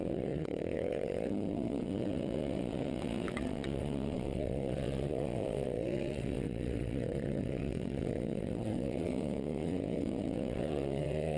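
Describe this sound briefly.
Motocross dirt bike engine running hard, heard from a camera on the rider, its pitch rising and falling with the throttle.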